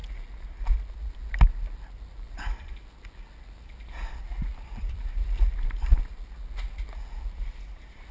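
Wind buffeting the camera microphone as a steady low rumble, broken by a few sharp clicks and knocks, the loudest about one and a half seconds in and others about two and a half, four and a half and six seconds in.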